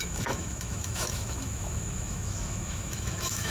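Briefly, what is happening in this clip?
Outdoor ambience: a steady, high-pitched insect drone, like crickets or cicadas.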